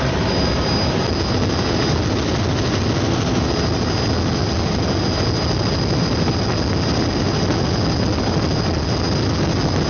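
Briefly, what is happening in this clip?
Helicopter cabin noise in flight.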